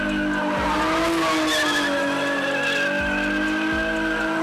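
A car spinning its tyres at a car meet, with the tyres squealing and the engine held at steady high revs. The sound stays unbroken and loud, its pitch wavering only a little.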